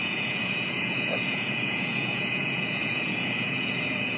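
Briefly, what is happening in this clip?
Steady late-summer night chorus of crickets and other insects, a continuous high shrill trilling.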